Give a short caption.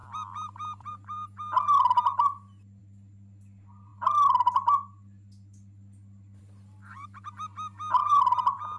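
Zebra dove cooing.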